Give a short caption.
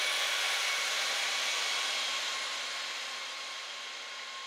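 Two-car KiHa 47 diesel railcar set (JNR KiHa 40 series) passing by.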